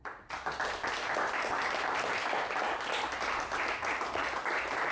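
Small studio audience applauding: a dense patter of many hands clapping that starts about half a second in, just after the lecturer's last words.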